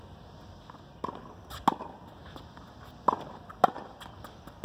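Tennis ball in a baseline rally on a hard court: a string of sharp pops from racket strikes and ball bounces, about six in all, coming roughly in pairs a little over a second apart.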